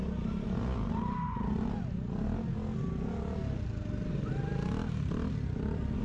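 Stunt motorcycles' engines running as riders hold wheelies, a steady low drone, with a few short higher-pitched cries over it about one and four seconds in.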